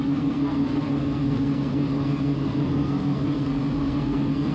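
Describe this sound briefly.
John Deere combine running at a steady, even drone while unloading black beans from its grain tank.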